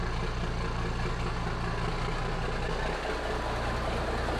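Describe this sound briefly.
International 9370 semi truck's diesel engine idling steadily, with no mufflers fitted, so it exhausts straight out the sides.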